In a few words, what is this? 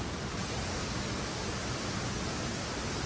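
waterfall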